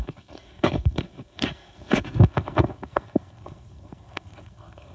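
Handling noise from a phone being moved about close to the body: irregular knocks, thumps and rubs on the microphone, loudest about two and a half seconds in, then dying away for the last second and a half.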